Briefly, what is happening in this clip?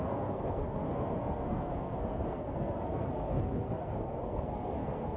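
Strong wind buffeting the camera microphone.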